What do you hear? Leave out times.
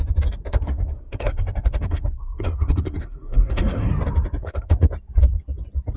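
Hands working on desktop PC hardware: a busy run of small clicks, taps and scrapes from parts being handled, over a faint steady low hum.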